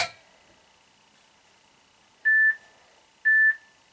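A sharp click, then three short, identical beeps one second apart from a workout interval timer, counting down the last seconds of the exercise interval.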